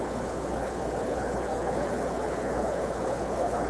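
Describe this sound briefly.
Steady murmur of a large arena crowd under the hiss of an old tape recording.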